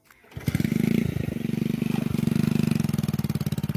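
Small single-cylinder engine of a United motorcycle running at low speed, heavily loaded with two riders and fertiliser sacks, labouring along a muddy track. After a brief gap near the start, the engine note is loud and steady, with fast, even firing pulses.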